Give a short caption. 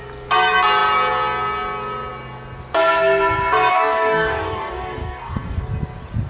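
A ring of five Ambrosian church bells tuned E, F#, G#, A and B, cast by the Capanni foundry except the A, heard in a concerto. The bells sound one at a time in an irregular sequence.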